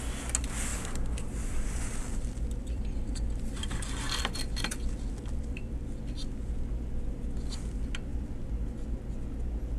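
Light rustling, scraping and small clicks as hands handle and position a circuit board on a cutting mat, over a steady low electrical hum.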